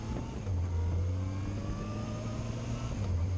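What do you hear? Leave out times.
Yamaha Fazer motorcycle engine pulling away and accelerating through the gears, its pitch rising in several steps.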